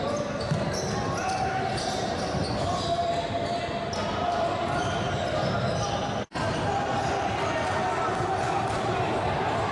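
Basketball game in a large gym hall: a basketball bouncing on the hardwood court amid an echoing hubbub of indistinct players' and spectators' voices. The sound drops out completely for an instant about two-thirds of the way through.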